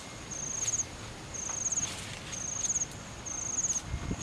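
An insect calling in short, high-pitched trills about once a second. Under it, grass and weeds rustle as they are pulled up and tossed, with a low thump near the end.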